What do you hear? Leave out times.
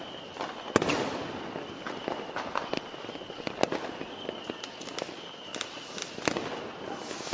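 New Year's Eve fireworks going off: a steady stream of firecracker pops and bangs.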